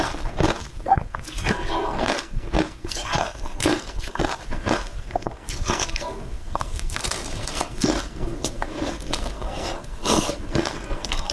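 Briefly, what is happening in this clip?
Shaved ice dusted with matcha and milk powder being bitten and chewed: a dense, irregular run of short crisp crunches.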